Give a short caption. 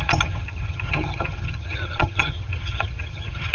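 Small sailboat under way, heard from the cockpit: a steady low rumble of wind and water with frequent sharp clicks and knocks.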